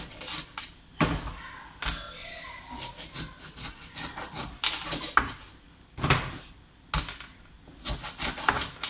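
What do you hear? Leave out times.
Irregular knocks, taps and clatter as oranges and kitchen things are handled at a sink.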